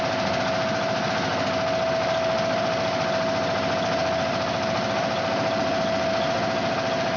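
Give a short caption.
Engine of a small wooden fishing boat running steadily under way, heard from on board, with a constant hum over it and no change in speed.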